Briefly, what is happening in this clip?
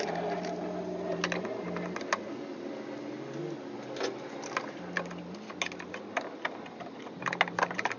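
Scattered metallic clicks, taps and scrapes of pry picks and hands working the automatic gearbox's oil pan loose from its seal and taking it off.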